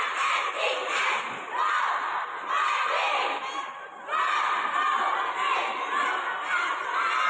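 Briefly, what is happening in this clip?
Young cheerleaders shouting a cheer with an audience cheering.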